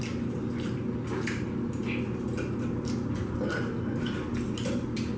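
Eating sounds from people chewing fried chicken and Doritos with a cheese dip: scattered short crunches, smacks and mouth clicks over a steady low room hum.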